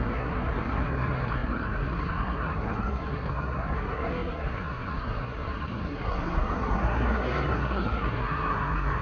Ostviertel, Essen, Deutschland - essen, eiserne hand, fire brigade
An der Feuerwache der Berufsfeuerwehr. Der Klang des Öffnens eines Garagentors, das Starten des Einsatzwagens, Verlassen der Garagen, Abfahrt und Einschalten des Signalhorns im Wegfahren.
At the fire brigade. The sound of the opening of the garage door, the starting of the wagon machine, the departure and start of the signal horn fading away.
Projekt - Stadtklang//: Hörorte - topographic field recordings and social ambiences